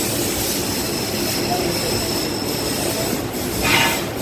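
Steady background hum of running machinery, with a short higher-pitched sound about four seconds in.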